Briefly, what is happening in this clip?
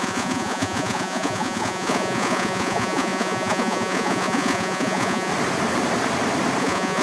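Waterfall cascading down a rock face into a pool: a steady rush of falling water.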